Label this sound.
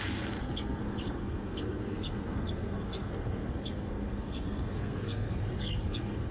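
splash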